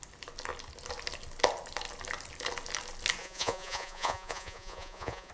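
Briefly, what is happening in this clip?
A red silicone-coated whisk stirring butter cubes into thick lemon curd in a saucepan, a close run of wet stirring and scraping strokes against the pan.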